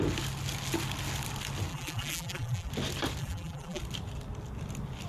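Thin plastic bag crinkling and crackling as it is torn open and pulled off a new machine, in irregular rustles with a few sharper snaps.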